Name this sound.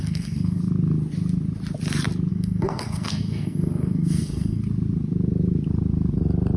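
cat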